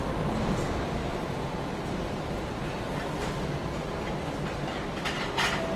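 Steady running noise of a chip-packaging line's machinery and conveyor, with a faint low hum and a short louder burst of hiss near the end.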